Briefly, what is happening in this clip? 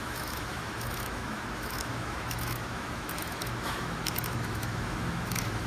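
Small, light clicks and ticks from a CNC Q5 tattoo pen's grip and body being turned and handled in the hands, about ten scattered through, over a steady low background hum.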